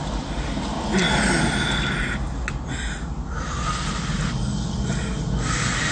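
Mouth breathing and chewing around a mouthful of red beans and rice that is still hot: two long airy breaths, one a little after the start and one near the end, with a short click in the middle, over a low steady hum.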